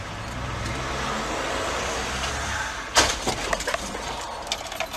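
Car engine and road noise heard inside the cabin, then about three seconds in a sudden loud crash as the car collides with a motorcyclist, followed by a run of sharp clattering knocks.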